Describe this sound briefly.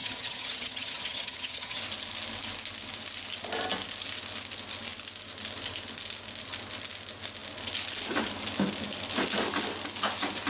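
Spaghetti and sliced pork sizzling in a hot frying pan while being stir-fried and tossed with silicone-tipped tongs, with clicks and scrapes of the tongs in the pan.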